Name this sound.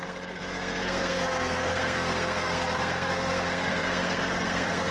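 tractor engine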